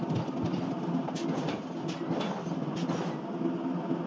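Heavy forging machinery running with a steady low hum, with a cluster of sharp metal clanks in the middle as a red-hot steel block is handled on the forging die.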